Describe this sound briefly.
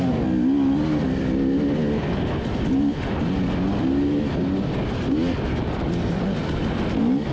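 Husqvarna off-road motorcycle engine revving hard and falling back again and again as the rider opens and closes the throttle and shifts along a dirt trail, heard from on the bike itself.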